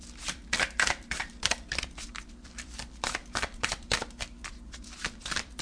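A deck of Moonology oracle cards being shuffled by hand: a quick, irregular run of card clicks and slaps, several a second.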